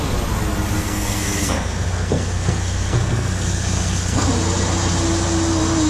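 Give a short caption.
Shrimp trawler's engine and deck machinery running with a steady low hum.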